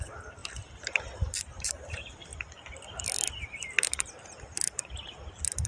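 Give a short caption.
Scattered small clicks and taps from a baitcasting reel being handled.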